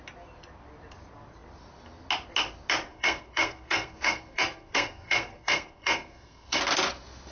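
About a dozen sharp metallic taps, about three a second, as a hammer strikes a screwdriver seated in the slot of a factory-secured throttle-butterfly screw on a Weber DCOE carburettor. One longer, rougher noise follows near the end.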